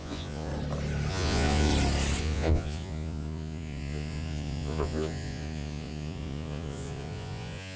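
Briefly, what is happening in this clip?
Maruti Suzuki WagonR's 1.0-litre three-cylinder petrol engine idling steadily, with a few sharp knocks.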